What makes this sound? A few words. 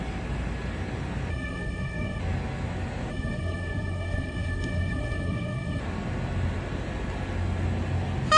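cat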